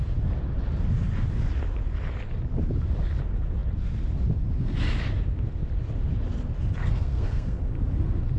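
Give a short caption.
Wind buffeting the microphone of a skier's camera as he skis downhill, with the hiss of skis scraping through snow on each turn.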